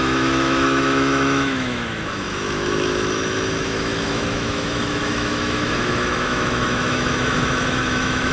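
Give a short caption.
Honda Astrea Grand's small single-cylinder four-stroke engine accelerating hard.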